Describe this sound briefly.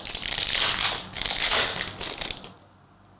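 Trading cards being handled and shuffled.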